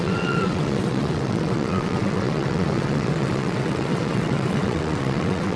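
The four Pratt & Whitney R-1830 Twin Wasp radial engines of a B-24 Liberator bomber run as it taxis close by: a loud, steady rumble with a fast, even pulsing.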